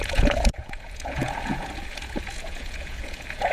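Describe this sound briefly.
Water sloshing and gurgling around a snorkeler's camera underwater.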